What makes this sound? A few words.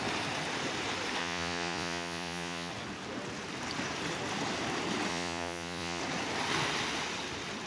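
sea waves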